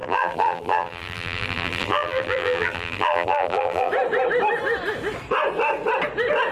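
Dogs barking repeatedly in quick runs of short barks and yips, with a brief lull about two seconds in.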